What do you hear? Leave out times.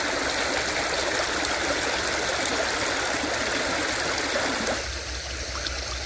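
Shallow rocky stream running: a steady rush and trickle of water over stones.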